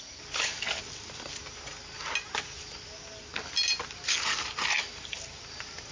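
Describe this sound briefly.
Scattered sharp clinks and taps of hand work.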